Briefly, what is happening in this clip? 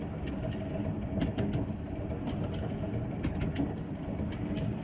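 1909 Budapest-built 0-6-0 well-tank steam locomotive running along narrow-gauge track: a steady low rumble of wheels and running gear, with frequent irregular clicks and knocks from the wheels on the rails.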